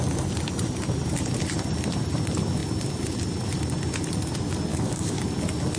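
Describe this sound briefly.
Wood fire crackling in a fireplace.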